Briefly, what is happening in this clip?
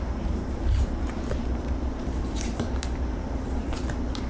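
Tarot cards being handled and dealt onto a cloth-covered table: scattered light card snaps and taps.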